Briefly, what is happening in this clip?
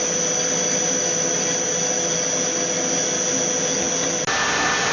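Metal lathe running and cutting a steel cam blank, with a steady whine from the spindle drive.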